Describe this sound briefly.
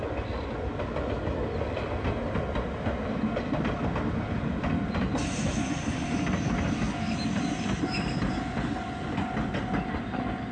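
Ichibata Electric Railway two-car electric train running past, its wheels clicking over the rail joints over a steady rumble.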